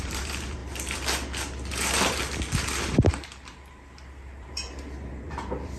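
Light handling noises, with rustling and small clicks, as a liquor bottle has its cap off and a thin tube is pushed down into it. There is one loud, low thump about three seconds in.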